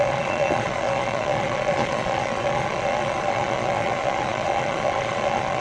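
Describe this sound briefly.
KitchenAid stand mixer running steadily as it beats buttercream frosting.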